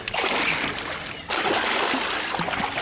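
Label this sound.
fish splashing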